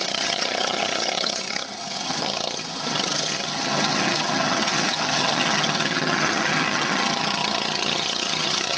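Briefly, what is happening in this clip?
Several dirt-track racing go-karts running at speed together, their small engines making a dense, continuous buzz that swells and dips slightly as karts pass.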